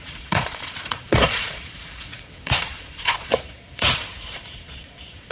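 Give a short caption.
Bamboo shoots being handled: about nine short, sharp cracking and tearing sounds spaced irregularly.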